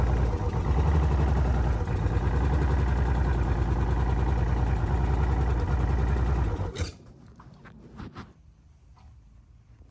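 Mercury 250XS V6 two-stroke racing outboard running at idle with a misfire, two of its cylinders not firing. It shuts off suddenly about six and a half seconds in, followed by a few faint clicks.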